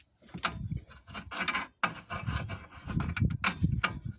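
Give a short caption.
Irregular clinks, knocks and scraping of metal suspension parts being handled as an outer tie rod end is fitted back into the steering knuckle and its nut is threaded onto the stud by hand.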